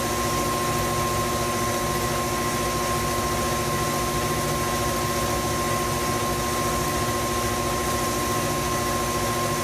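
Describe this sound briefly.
Tilt-head stand mixer running steadily at speed, its motor giving a constant hum with a few steady tones while it beats cake batter.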